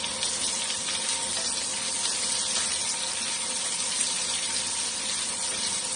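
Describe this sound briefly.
Chopped garlic sizzling in hot oil in a stainless steel frying pan, stirred with a wooden spatula.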